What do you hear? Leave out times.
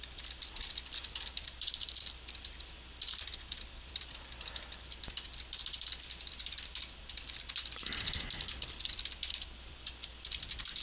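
Fast typing on a computer keyboard: a steady run of quiet key clicks with brief pauses, over a faint low hum.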